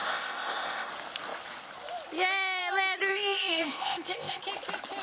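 A big splash as an adult holding a toddler jumps feet-first into a swimming pool, the water churning for about two seconds. Then a high-pitched voice calls out twice in long cries, with lighter splashing after.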